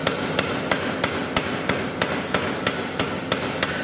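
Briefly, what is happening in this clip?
B&S Massey 150 kg self-contained pneumatic forging hammer working a red-hot steel bar.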